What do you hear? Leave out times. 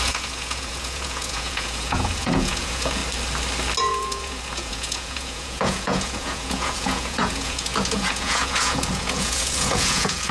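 Chive pancake (buchujeon) sizzling in oil in a nonstick frying pan.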